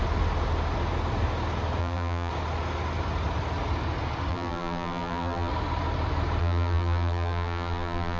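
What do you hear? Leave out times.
Diesel engine of a MAN TGX 26.480 tractor unit, a 480 bhp common-rail Euro 6 engine, idling steadily with a low, even rumble.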